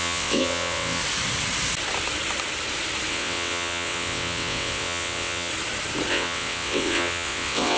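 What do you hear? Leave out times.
Chopped pork sizzling as it fries in a metal wok, with a metal spatula scraping and clinking against the pan in several bouts of stirring.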